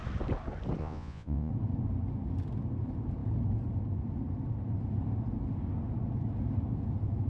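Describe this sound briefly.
Waves breaking and washing over rocks.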